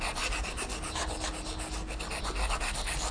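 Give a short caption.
Stylus tip scribbling back and forth on an iPad screen fitted with a paper-like matte screen protector.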